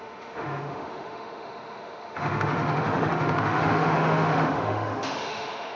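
Concrete block plant machinery running: a low steady motor hum under a clattering rattle. It swells loud about a third of the way in for a couple of seconds, then eases off, and a hiss starts shortly after.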